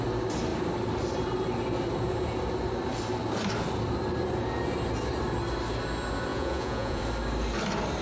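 Automatic putty extruding and packing machine running with a steady mechanical hum. Two short, sharp noises sound over the hum, about four seconds apart: one near the middle and one near the end.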